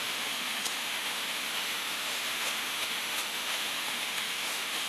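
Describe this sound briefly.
Waterfall pouring down onto rock and a person beneath it.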